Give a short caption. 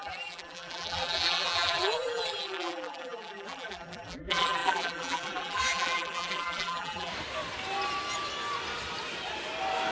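A basketball being dribbled on a hardwood court during live play, with short squeaks over the steady noise and chatter of an arena crowd.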